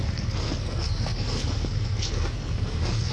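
Steady low rumble of outdoor ambience, with a short high chirp that dips and rises again about every two seconds.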